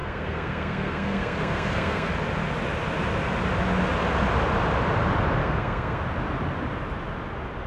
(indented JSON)
{
  "title": "Kiehlufer, Neukölln, Berlin - under bridge",
  "date": "2012-03-15 11:05:00",
  "description": "under the bridge at Kiehlufer, Berlin. sound of cars, trains, birds and the nearby scrapeyard.\n(geek note: SD702, audio technica BP4025)",
  "latitude": "52.48",
  "longitude": "13.46",
  "altitude": "31",
  "timezone": "Europe/Berlin"
}